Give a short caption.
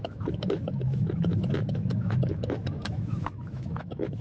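Close-miked crunching as a person bites into and chews a hard black clay bar, a rapid, uneven run of sharp cracks and crumbles.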